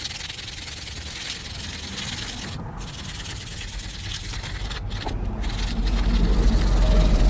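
Sandpaper rubbed back and forth by hand over a small steel knife blade: a continuous scratchy rasp with a few short pauses between strokes, louder over the last couple of seconds.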